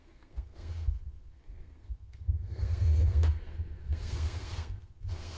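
Cardboard shipping box being handled and opened on a wooden bench: rustling, rubbing and scraping of cardboard and packing tape over a low rumble, with a couple of sharp clicks and a long hissy scrape in the second half.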